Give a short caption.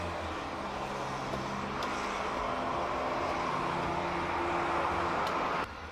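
Street traffic: a steady rumble with a low engine hum, slowly growing louder.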